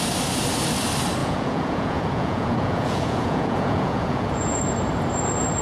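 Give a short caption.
Steady outdoor background noise: a constant low rumble under a loud, even high hiss.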